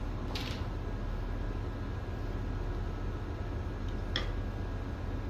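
Steady low hum of ship's machinery, with a few short metallic clicks and scrapes as a steel spike is worked between the strands of a steel wire rope during splicing.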